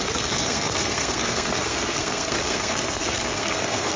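Sukiyaki broth simmering in a pan, a low steady hiss of bubbling with a couple of faint pops.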